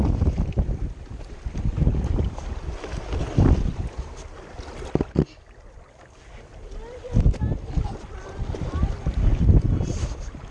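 Wind rumbling on a small action camera's microphone, with a few sharp knocks and scrapes as the wearer climbs over rocks with hands and feet on the stone.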